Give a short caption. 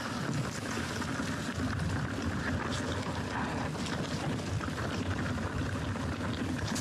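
Wind buffeting a helmet or chest camera's microphone while a mountain bike rolls along a dirt singletrack, a steady low rushing with tyre and trail noise, with a few brief high rattles from the bike along the way.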